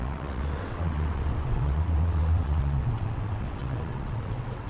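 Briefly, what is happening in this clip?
Outdoor city-square ambience dominated by a low rumble.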